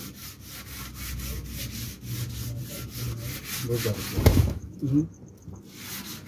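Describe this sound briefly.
Fast, regular scratchy rasping strokes that go on with a few short breaks, with a few low coos from doves in between.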